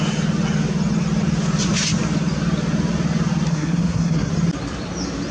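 A motor or engine running with a steady low hum that cuts off about four and a half seconds in, leaving a fainter, slightly higher hum.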